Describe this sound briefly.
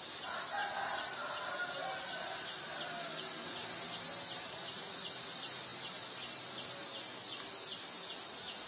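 A steady, high-pitched insect drone.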